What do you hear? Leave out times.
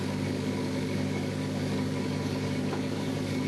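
Diesel engine of a JCB 3DX backhoe loader running steadily at constant speed while the backhoe works.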